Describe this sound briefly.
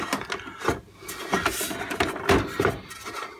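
Hands handling the platter of a Pioneer PL-Z81 belt-drive turntable, turning it, reaching through its access hole and lifting its edge: a string of irregular knocks, clacks and rubbing.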